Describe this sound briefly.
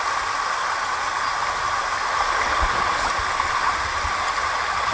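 Shallow, fast river rushing steadily over stones.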